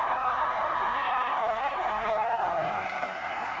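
Studio audience applauding and cheering, easing off near the end as a man starts to speak.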